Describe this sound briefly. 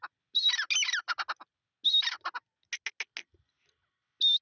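Male grey francolin (teetar) calling.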